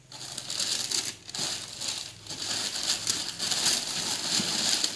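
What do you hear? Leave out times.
Cardboard shoe box being handled and opened.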